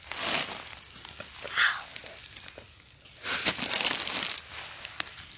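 Dry grass and wiry stems of a wild asparagus bush rustling and crackling as a hand works through them to pick a shoot, in a few short bursts, the longest about three and a half seconds in.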